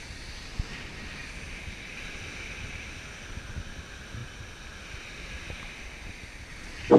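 Steady hiss of small waves washing onto a sandy shore, with wind on the microphone.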